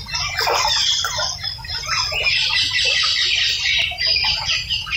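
Birds chirping in a dense chorus of short, overlapping calls, with a few lower calls mixed in.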